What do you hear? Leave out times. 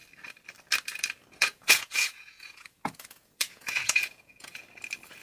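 Ratchet and socket loosening oil pan bolts: irregular metal clicks and clinks, with several short runs of rapid ratchet clicking.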